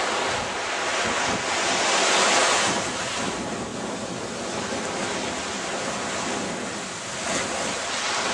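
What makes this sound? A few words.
wind and surf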